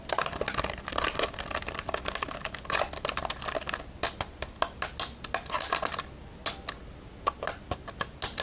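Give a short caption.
Fast, hard tapping on a laptop keyboard: dense flurries of key clicks with short pauses between them.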